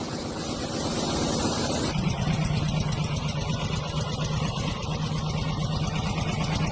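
Vintage Harley-Davidson V-twin engine running at a steady idle. About two seconds in, the sound changes to a steadier, lower-pitched idle.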